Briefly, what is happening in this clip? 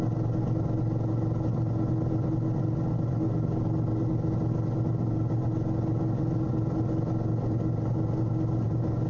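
Robinson R44 helicopter hovering low, its rotor and piston engine making a steady, loud drone with a strong low hum.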